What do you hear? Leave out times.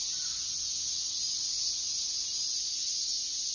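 A dense chorus of cicadas calling steadily: a loud, high, unbroken hiss with no let-up. A few faint short calls come through in pairs now and then.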